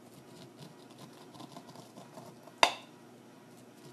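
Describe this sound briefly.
A curved knife scraping kernels off an ear of fresh sweet corn into a metal bundt pan: faint, irregular scraping and small wet ticks.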